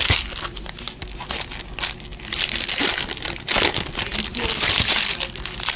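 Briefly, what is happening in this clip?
Foil wrappers of trading-card packs crinkling and tearing as the packs are ripped open, in a series of irregular rustling bursts.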